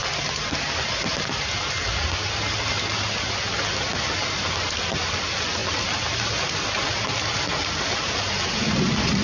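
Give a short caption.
Steady rain falling on forest foliage.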